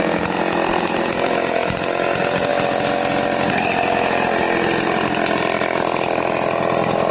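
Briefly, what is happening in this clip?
Large gasoline chainsaw with a 30-inch bar running. Its engine speed wavers.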